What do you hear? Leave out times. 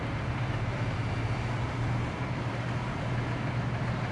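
A wheel loader's diesel engine runs steadily as it pushes a dead loader along.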